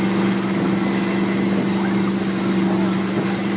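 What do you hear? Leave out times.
Tow boat's engine running at a steady speed with a constant low drone, over the continuous rush of the churning boat wake.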